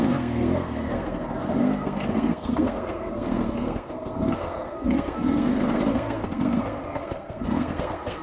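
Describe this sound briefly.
Sherco 250 dirt bike engine ridden at low speed on a rough trail, revving up and down in short throttle blips, with occasional knocks.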